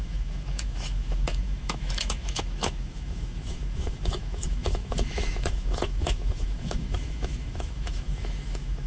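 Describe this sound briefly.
Irregular small clicks and taps of a Chauvin Arnoux CA5215 multimeter's plastic case being handled as its battery cover is refitted.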